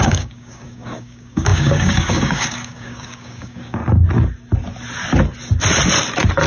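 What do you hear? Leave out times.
Hands handling a pair of sneakers and their box packaging: irregular rustling and crinkling of plastic with scrapes and light knocks.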